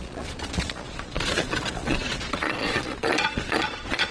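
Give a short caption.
Concrete roof tiles and wooden battens being handled by hand.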